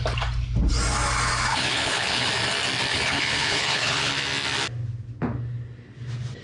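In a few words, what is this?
water tap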